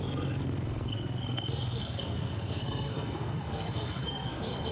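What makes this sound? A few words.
traffic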